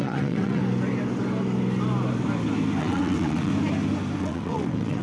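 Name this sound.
buggy engine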